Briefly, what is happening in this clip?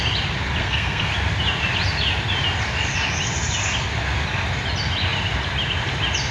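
Freight train of tank cars and open-top hopper cars rolling past, a steady low rumble of wheels on rail.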